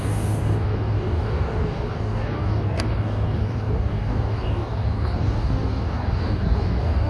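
Outdoor city ambience: a steady low rumble of distant road traffic, with a faint single click about two and a half seconds in.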